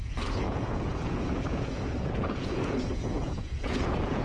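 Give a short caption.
Mountain bike ridden fast down a dirt jump line: wind rumble on the helmet or bar camera's microphone and knobby tyres on loose dirt. There are brief lulls as the bike leaves the ground over the jumps.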